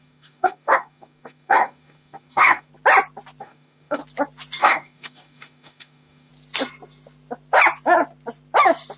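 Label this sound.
puppy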